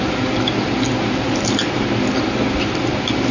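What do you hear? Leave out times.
Soft wet eating sounds of fingers squishing and mixing rice and curry in a ceramic bowl, with a scatter of short, light clicks.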